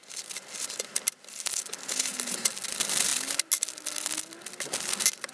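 Handling noise of small items being unpacked by hand: rustling and many light clicks as lavalier-mic accessories, cables and a small plastic bag are picked up and set down on a table.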